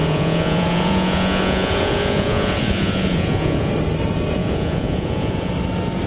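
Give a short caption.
Mazda Miata's four-cylinder engine pulling hard under full throttle, its pitch climbing steadily.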